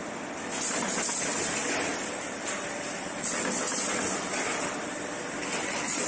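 Automatic cardboard partition assembling machine running: a steady mechanical clatter and hum that swells regularly, roughly every three seconds.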